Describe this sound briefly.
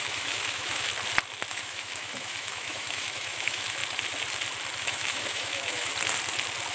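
Chargha chicken pieces sizzling and crackling on a fire-heated stone slab, a steady dense hiss.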